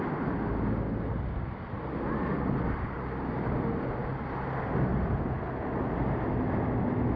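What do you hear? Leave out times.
Motorboat running at speed: a steady engine drone under the rush of churning wake water.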